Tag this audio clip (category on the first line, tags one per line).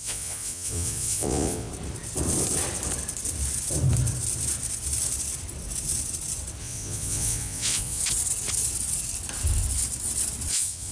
Sound effects > Objects / House appliances
crinkling
tinkle
wire
tinkling
crisp
sparkling
metal
shaking